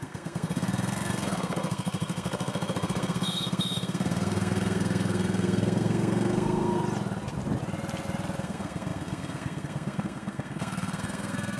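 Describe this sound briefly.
Engine of a moving vehicle running steadily while driving.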